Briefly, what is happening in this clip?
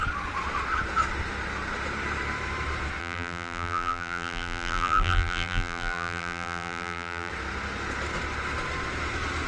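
Go-kart engine running at racing speed, heard onboard, its revs rising and falling through the corners. Several times it is joined by brief swells of tyre squeal as the kart slides through a corner.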